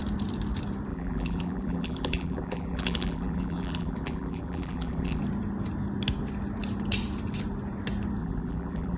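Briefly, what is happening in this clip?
Snap-off craft knife blade shaving and cutting into a dried, starch-coated piece of soap, giving a steady stream of irregular crisp crackles and crunches as flakes break away.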